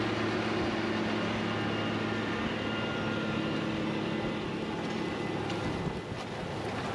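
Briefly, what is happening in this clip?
White 4-270 tractor's Caterpillar 10.5-litre six-cylinder turbocharged diesel running steadily under load while pulling a strip-till toolbar, with wind buffeting the microphone.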